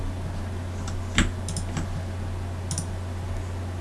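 A few faint, scattered computer mouse and keyboard clicks, made while a program is started and a browser is brought up, over a steady low electrical hum.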